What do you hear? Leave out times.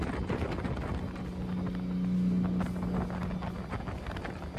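Jet boat running at speed on a river: a steady engine drone with water rushing under the hull and wind buffeting the microphone.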